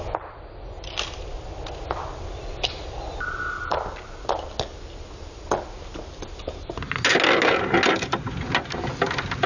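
Small plastic toys clicking on concrete, a sharp click every second or so, with a short tone about three seconds in. About six and a half seconds in, a loud, dense clatter of plastic on concrete lasts for a few seconds.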